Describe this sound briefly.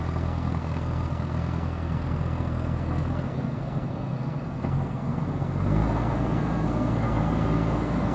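JCB backhoe loader's diesel engine running steadily while the machine works.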